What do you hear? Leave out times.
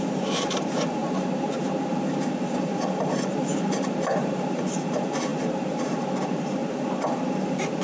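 Hands working a diesel fuel water-separator filter on its mount: soft rubbing and scraping of the filter against the fitting.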